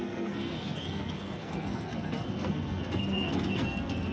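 Trackless kiddie ride train carrying children across paving, a steady rumble of its running gear with a low hum through it.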